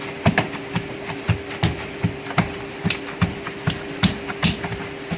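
Hands patting and pressing paper towel down onto sliced eggplant on a countertop, blotting the water out of the slices: a string of soft, uneven pats, about three a second. A faint steady hum runs underneath.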